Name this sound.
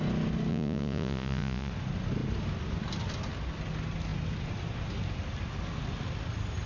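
motorcycle traffic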